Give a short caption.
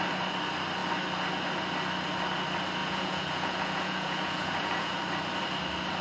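Homemade bench grinder, a washing-machine motor spinning a normal grinding wheel, grinding the angles on a square steel lathe-tool bar: a steady motor hum under the rasp of steel on the wheel.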